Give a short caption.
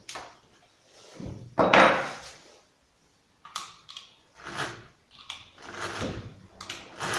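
Handling noise from a Husqvarna chainsaw on a wooden workbench: irregular knocks, clunks and scrapes as the saw's body and bar are moved, shifted and set down on the boards.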